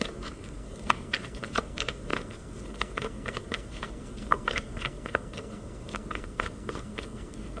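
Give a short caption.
A tarot deck being shuffled by hand, packets of cards moved from hand to hand: a quick, irregular run of light card clicks and slaps.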